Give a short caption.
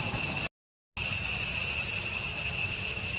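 Steady high-pitched insect chorus, several shrill pitches held evenly together, over a low rumble.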